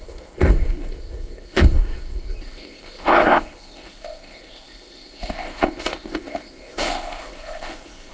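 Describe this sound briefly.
Pounding paddy rice in a wooden mortar to hull it.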